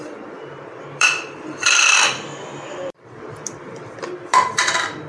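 Whole spices (coriander seeds, fennel, cumin, pepper, cloves) poured from a ceramic plate into a stainless-steel mixer-grinder jar, with a sharp clink and a short rush of seeds rattling in. Near the end come a few quick clicks and clinks as the jar's steel lid is handled.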